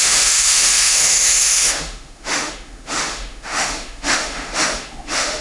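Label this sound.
steam locomotive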